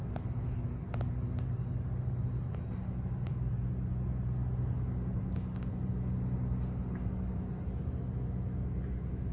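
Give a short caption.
Steady low city rumble with a droning hum, heard from high up.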